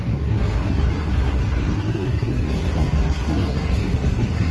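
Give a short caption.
Freight train of enclosed autorack cars rolling past close by: a loud, steady rumble of steel wheels on rail with repeated clicks as the wheels cross rail joints.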